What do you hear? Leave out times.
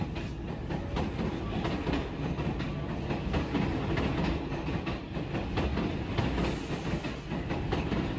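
R46 subway train running on the track, heard on board: a steady loud rumble with many quick clicks and clacks of the wheels over the rails.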